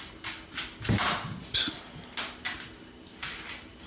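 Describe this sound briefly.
Boxer dog's claws clicking faintly on a hardwood floor as it walks.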